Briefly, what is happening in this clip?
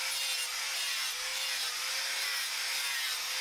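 An angle grinder with an abrasive disc runs against the steel of a leaf-spring cleaver blade, grinding with a steady whine that wavers slightly in pitch.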